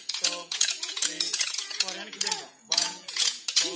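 Kolatam dance sticks struck together in a steady rhythm of sharp wooden clacks, about three a second, as the dancers keep time. Group voices chant along over the clacking.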